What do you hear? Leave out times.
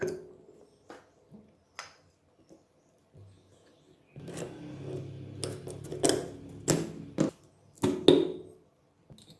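Irregular clinks and knocks of metal parts and a socket wrench being handled as a starter motor is taken apart by hand.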